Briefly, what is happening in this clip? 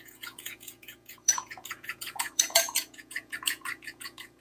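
A spoon stirring a thick ketchup and brown sugar glaze in a small glass bowl.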